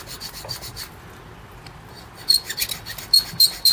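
Hand file stroking across a soft lead key blank, filing away the pin marks left by impressioning. A run of quick, light strokes, a short pause, then louder, uneven strokes from about two and a half seconds in.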